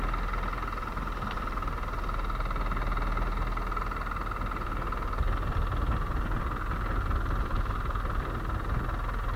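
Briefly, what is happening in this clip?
Fishing boat's engine running steadily, a constant drone with a low rumble, and a single sharp knock late on.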